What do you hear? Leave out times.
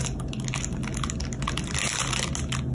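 Clear plastic protective film on a diamond painting canvas crinkling in a few short rustles as it is worked and pulled back by hand.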